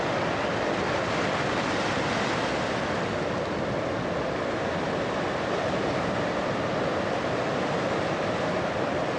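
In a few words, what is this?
ocean waves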